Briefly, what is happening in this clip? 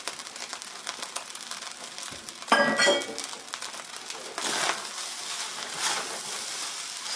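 Fried rice stir-frying in a carbon steel wok: hot oil sizzles while a ladle and spatula scrape and turn the rice in repeated strokes.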